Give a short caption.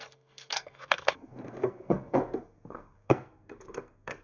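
Plastic casing of a Chinon DCM-206 image copier being handled and taken apart: a run of sharp clicks and rattles.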